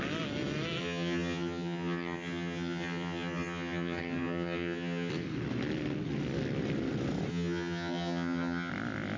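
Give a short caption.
Motocross bikes on a dirt track: single bikes revving past with their pitch rising and falling.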